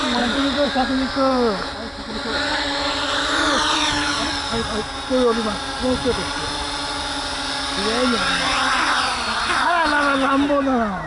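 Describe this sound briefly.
Small home-built quadcopter's motors and propellers whining in a stack of steady tones that wobble in pitch as the throttle is worked.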